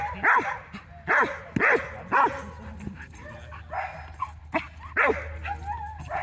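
Young Bouvier des Ardennes barking excitedly at a bite-work helper: five loud barks in quick succession in the first two and a half seconds, then one more about five seconds in, with fainter sounds between.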